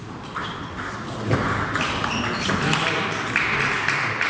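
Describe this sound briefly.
Table tennis ball clicking off bats and table in a rally.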